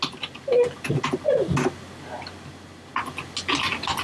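Computer keyboard keys clicking in an irregular run of keystrokes as text is typed, with the loudest clicks nearly two seconds in and just before the end.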